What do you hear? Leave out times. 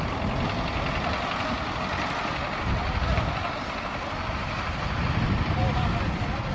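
Engine of a bus converted to run on rails, running as the railbus moves off along the track and slowly fades.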